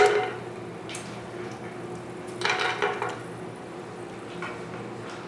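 Cashew nuts dropped into hot oil with whole spices in a non-stick pot, sizzling briefly as the biryani tempering fries, with a second short burst about two and a half seconds in. A steady low hum runs underneath.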